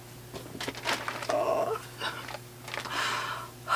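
Soft blanket swishing and rustling in several sweeps as it is swung around the shoulders and pulled over the head.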